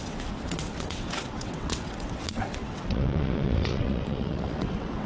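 Split-wood campfire crackling, with sharp, irregular pops and snaps over a steady background rush.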